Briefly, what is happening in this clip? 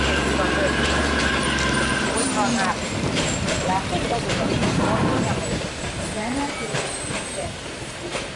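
Mk45 narrow-gauge diesel locomotive pulling away with its train. The engine note steps up several times as it gathers speed.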